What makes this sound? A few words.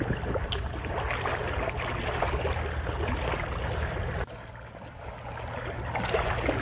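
wind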